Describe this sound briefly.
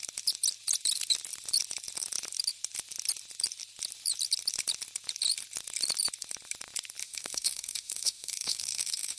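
Rubber loom bands squeaking and stretching as a looming hook pulls them up over the plastic pegs of a rubber-band loom, with a quick, irregular run of small clicks and high squeaks.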